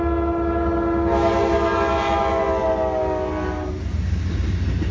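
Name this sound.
train horn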